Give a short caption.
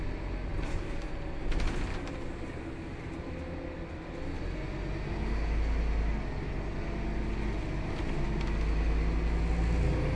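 Scania K280 city bus running under way, heard from inside the rear of the passenger cabin: the engine and drivetrain rise and ease in loudness several times as it pulls away and drives.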